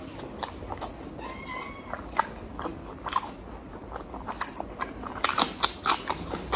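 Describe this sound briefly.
Close-miked chewing of a mouthful of rice and colocasia-leaf curry eaten by hand.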